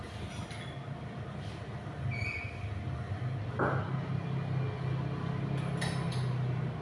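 Motorcycle engine with a tuned K3 carburettor running steadily, with a single sharp knock about four seconds in and a few faint clinks.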